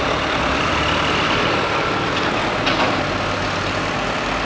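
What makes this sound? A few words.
tractor engine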